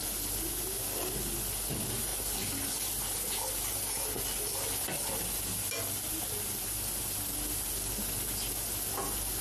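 Ginger-garlic-onion-tomato spice paste sizzling in oil in a metal kadai while a metal spatula stirs and scrapes it. The spatula clinks sharply against the pan twice, a little after halfway.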